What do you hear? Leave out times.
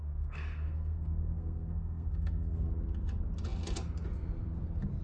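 Metal clunks, a knock and a short scrape as a front strut assembly is worked up into its mount under the fender. A steady low hum runs underneath throughout.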